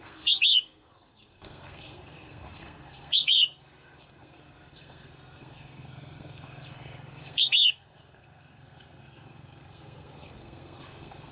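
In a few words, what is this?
bulbul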